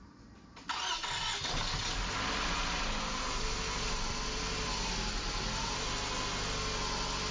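2007 Scion tC's 2.4-litre four-cylinder engine started about a second in: a brief crank, then it catches and runs steadily. This is its first start since the engine was installed.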